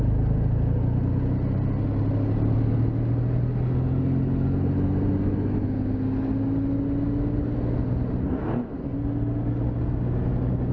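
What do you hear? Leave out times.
Motorcycle engine running at highway speed, heard from the bike's own onboard camera with wind rushing past. The engine note climbs slowly in long pulls and drops back between them.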